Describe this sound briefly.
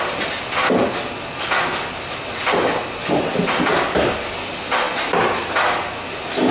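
Irregular clicks and knocks of hand work on a bare pickup-truck door, as a removed part is fitted and bolted back on.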